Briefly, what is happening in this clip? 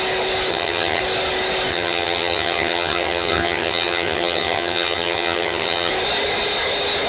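Electric hand mixer running steadily, its wire beaters whipping warm eggs and sugar into a foam in a bowl.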